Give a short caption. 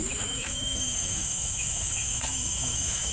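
Steady high-pitched chirring of insects in the orchard.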